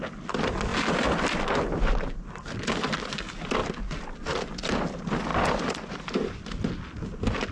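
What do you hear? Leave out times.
Plastic sheeting rustling and crinkling as it is pulled and gathered up off a roof of wooden boards, with scattered knocks and steps on the boards.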